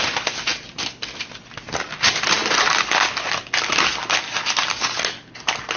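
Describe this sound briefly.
Parchment paper crinkling and rustling as hands roll a tortilla roll up in the sheet and fold it closed.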